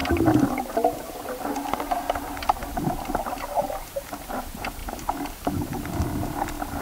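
Underwater ambience picked up by a camera on a speargun: a low steady hum with scattered sharp clicks and crackles, and a louder low rumble at the very start.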